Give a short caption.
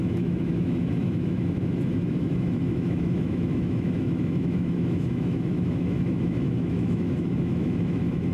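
Steady cabin noise in a Boeing 737-800 on its descent: the drone of the CFM56-7B turbofan engines with a steady low hum under the rush of air along the fuselage.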